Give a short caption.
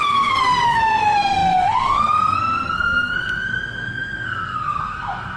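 Ambulance siren in a slow wail.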